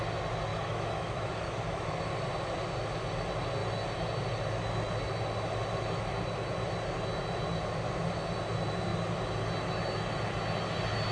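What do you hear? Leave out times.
Boeing 767-300ER's twin General Electric CF6-80C2 turbofans at taxi power.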